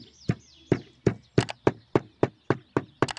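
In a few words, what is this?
cleaver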